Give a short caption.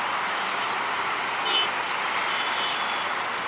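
Steady background noise.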